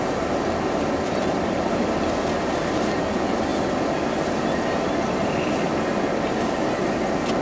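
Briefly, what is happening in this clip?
Steady hum inside a car's cabin as it sits idling in stopped traffic: engine and road-cabin noise with no sudden events.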